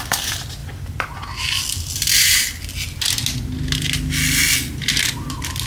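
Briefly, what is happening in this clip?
Diamond painting at close range: a drill pen picks up small plastic drills and presses them onto the sticky canvas with many light, irregular clicks and taps. Several longer rattling, rustling stretches come from the drills being shaken and stirred in the plastic tray.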